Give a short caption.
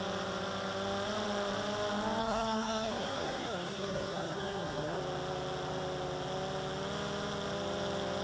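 DJI Phantom 2 quadcopter's electric motors and propellers whining steadily.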